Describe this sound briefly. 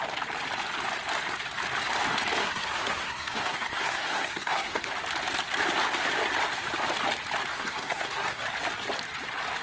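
Pond water splashing and churning as a seine net crowded with Indian major carp (catla, rohu and mrigal) is closed in. The fish thrash and leap at the surface while men wade and work the net, giving many quick overlapping splashes over a continuous sloshing.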